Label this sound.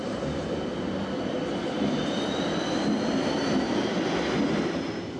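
tram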